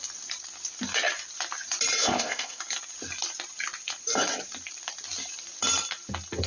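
Metal spoon stirring and tossing amaranth leaves in a metal pan, scraping and clinking against the pan at irregular intervals, over a faint sizzle of frying.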